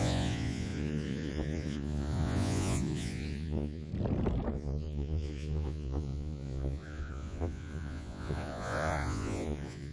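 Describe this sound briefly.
Kawasaki KLX110 pit bikes, small air-cooled four-stroke single-cylinder engines, racing around a dirt track. The engines rev up and back off over and over as the riders throttle through turns and over jumps.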